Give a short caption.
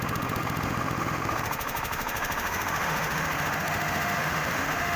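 The engine of a mobile rice huller running with a steady, rapid knocking beat, driving the milling machine by belt.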